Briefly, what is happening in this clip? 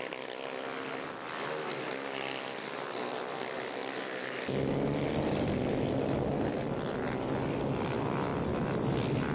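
Several 250 cc racing kart engines running hard, their pitch rising and falling as the karts accelerate, lift and pass.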